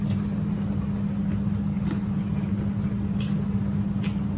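Eating sounds: a few faint clicks and smacks of chewing fried chicken, over a steady low hum.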